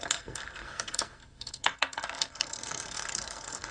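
Dominoes toppling one after another in a chain, a rapid run of light clicks and clatter, opened by an object rolling down a metal track into them.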